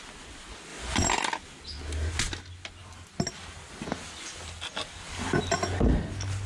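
Sledgehammer blows on an old plastic hair dryer lying on concrete, smashing the casing open to get at the heating element and motor. Several hard, uneven strikes: heavy ones about half a second in and two seconds in, a cluster near the end, and lighter knocks between.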